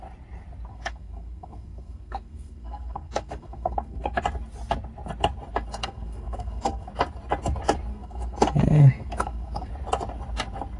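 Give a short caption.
Hand screwdriver backing a small Phillips screw out of a metal glove box latch.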